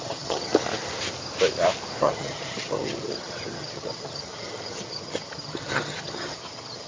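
Steady high-pitched chirring of insects in the grass and trees, holding at two high pitches, with a few faint distant voices and soft knocks.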